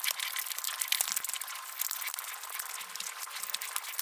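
Rapid, close-miked crackling and clicking of a steamed black tiger prawn's shell being peeled and its meat pulled apart by gloved hands.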